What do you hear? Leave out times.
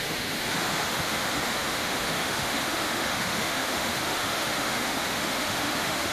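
Steady rushing of water in a rocky mountain stream and waterfall.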